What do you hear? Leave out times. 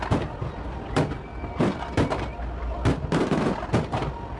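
Fireworks display: aerial shells and ground effects going off in a rapid, irregular string of bangs and crackles over a continuous rumble.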